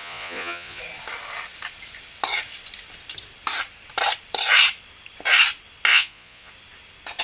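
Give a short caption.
Metal spatula scraping and clinking against a steel wok as fried pork mixture is scraped out into a steel bowl.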